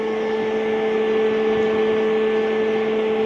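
Steady electrical hum, two constant tones an octave apart over a faint hiss, unchanging throughout.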